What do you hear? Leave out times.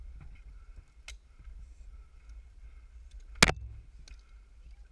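Climbing rope and hardware being handled high in a tree: rubbing and scattered clicks over a low steady rumble.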